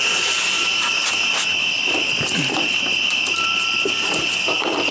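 Steady chorus of crickets trilling. Scattered light clicks and a few short scuffling thumps are heard, the loudest just before the end.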